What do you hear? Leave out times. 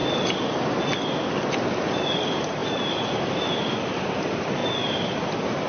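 Steady rushing outdoor background noise in the woods.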